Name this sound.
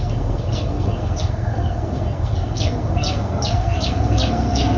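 bird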